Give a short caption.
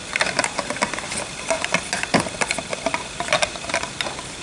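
Lego bricks and plastic gears being handled and turned by hand, giving irregular plastic clicks and knocks, a few of them ringing briefly.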